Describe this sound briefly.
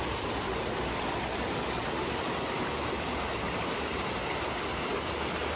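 Steady rushing of a shallow, rocky stream.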